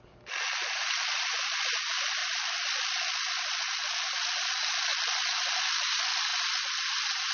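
Power ratchet spinning a spark plug in the cylinder head, a steady high whir that starts about half a second in and cuts off near the end.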